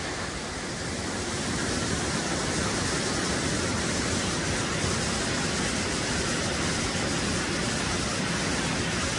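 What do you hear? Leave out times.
Steady rush of running water, a mountain stream or waterfall close by.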